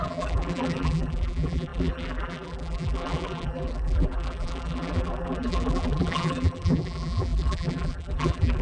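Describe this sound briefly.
Mountain bike descending a dirt and gravel trail at speed: wind rumbling on the action camera's microphone, tyres rolling over the loose surface, and the bike knocking and rattling over bumps.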